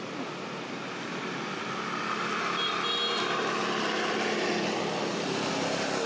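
A motor vehicle passing on the road, its noise swelling over the first few seconds and easing off near the end, with a brief high-pitched squeal about three seconds in.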